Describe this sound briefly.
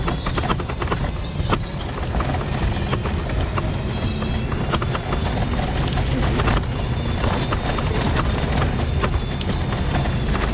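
Folding mobility scooter riding along, its wheels and frame rumbling steadily with a continuous run of irregular rattles and knocks from the uneven ground.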